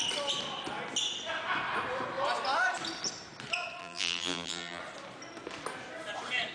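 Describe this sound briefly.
Basketball bouncing on a hardwood gym floor amid the short, high-pitched squeaks of players' sneakers, in a large gym.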